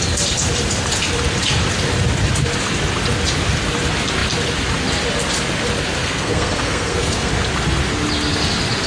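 Steady rain falling, with scattered individual drops clicking through the hiss.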